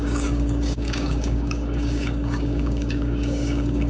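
A person chewing food: soft, irregular mouth clicks and smacks over a steady low hum.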